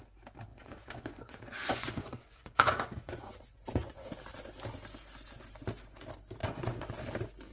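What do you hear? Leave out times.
Hands unboxing a drone: packaging tearing and plastic and paper crinkling, with irregular clicks and knocks as the box and its parts are handled, over a steady low hum.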